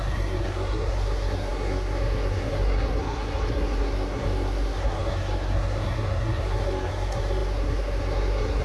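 Steady machine hum and hiss, with a low drone and a faint constant whine over it.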